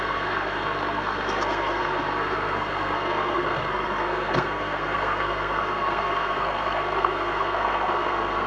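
Steady mechanical hum with a few fixed tones, and one faint click about four and a half seconds in.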